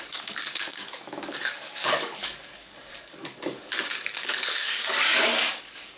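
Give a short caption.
Paper and plastic packaging being handled.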